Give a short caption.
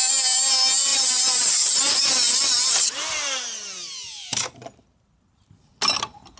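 Makita 18-volt cordless die grinder with a 3-inch metal-cutting disc grinding through a steel chain link, a loud whine that wavers in pitch under load.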